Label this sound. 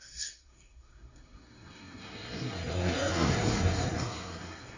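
vehicle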